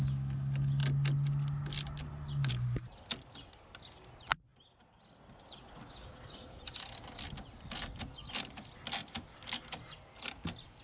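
A loud steady hum that stops about three seconds in, then a socket ratchet wrench clicking in irregular runs as a battery terminal clamp is tightened.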